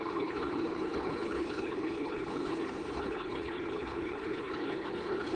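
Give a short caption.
Sound module of a 1/12-scale RC Volvo FH16 truck playing a steady diesel truck engine idle through its speaker.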